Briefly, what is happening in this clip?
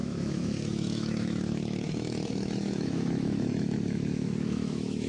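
Engines of a group of small motor scooters running steadily as the riders travel together along a road, their pitch shifting as they change speed.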